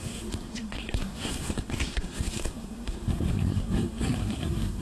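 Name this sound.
eyelash tray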